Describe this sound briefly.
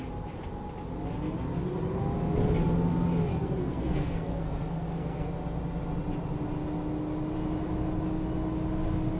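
Interior of a 2002 Mercedes-Benz O 530 G Citaro articulated bus on the move: diesel engine and Voith automatic gearbox running.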